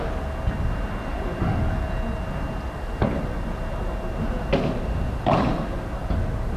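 Padel ball being struck by rackets and bouncing during a rally: a handful of sharp, separate knocks a second or so apart, the loudest about five and a half seconds in, over a steady background hum.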